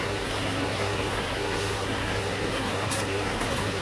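Steady room noise with a constant low hum, of the kind a running fan or air-conditioning unit makes, with light cloth rustling about three seconds in as a cotton lawn dupatta is unfolded.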